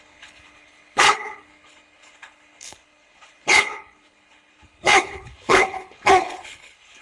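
Newfoundland dog barking at an animal out on the deck: two loud barks a few seconds apart, then three in quick succession about half a second apart.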